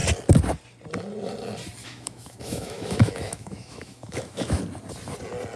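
Footsteps and handling knocks from a phone camera being carried quickly through a room, with a sharp thump just under half a second in.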